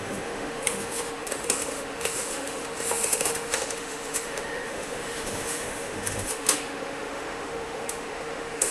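Metal spoon stirring tamarind water and lumps of jaggery in a steel pan to dissolve the jaggery, the spoon making scattered light clicks against the pan over a steady low hum.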